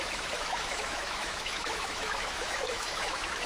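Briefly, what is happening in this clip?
A steady, even hiss with faint crackling, like running water.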